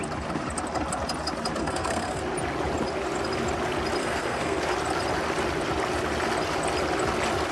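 Boat's outboard motor running steadily.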